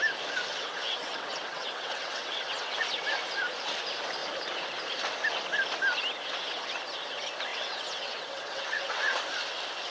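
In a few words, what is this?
bird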